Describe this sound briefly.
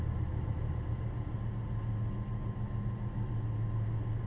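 Motor vehicle engine idling.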